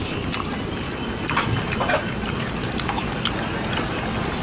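A person eating goat curry: chewing and mouth clicks, with scattered short sharp clicks every half second or so.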